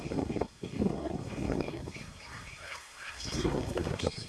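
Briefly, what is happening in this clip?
Birds calling: many short, arching calls, repeated over a loud, uneven low rumble.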